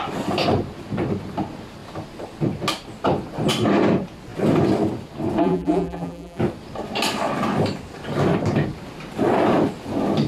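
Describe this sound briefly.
Wooden drawer being fitted onto its metal side-mounted drawer slides and pushed in and out of the vanity cabinet: a string of irregular scrapes, rattles and knocks.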